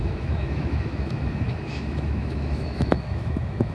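Low, steady rumble of a Long Island Rail Road diesel train at the station, with two short sharp clicks near the end.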